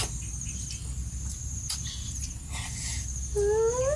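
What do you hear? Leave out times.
Insects chirring steadily at a high pitch, with a few faint clicks.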